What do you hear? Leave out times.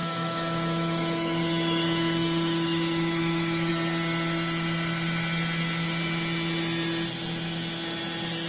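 CNC milling spindle turning a 10 mm two-flute endmill at 10,000 rpm on a finishing pass.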